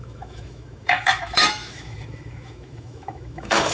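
Kitchen handling sounds: a chef's knife is set down with three sharp metallic clinks about a second in. Near the end comes a short scrape as chopped peppers are swept into an aluminium foil roasting pan.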